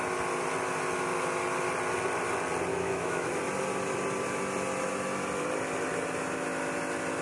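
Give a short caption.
Motorboat engine running steadily at towing speed.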